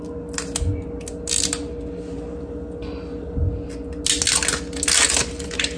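Handling of a plastic bottle of poppy seed salad dressing: a few clicks and a brief rustle, then a run of short scraping, rattling bursts about four seconds in as the bottle is worked before pouring.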